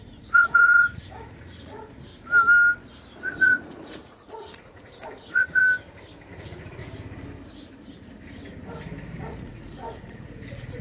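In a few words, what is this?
puppy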